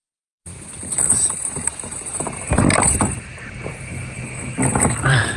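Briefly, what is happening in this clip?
Small splashes and knocks of water and gear against plastic kayak hulls as a Murray cod is held in the water for release, in scattered short bursts.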